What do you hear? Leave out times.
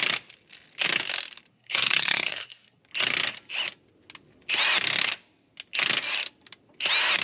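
Hand ratchet worked in repeated strokes.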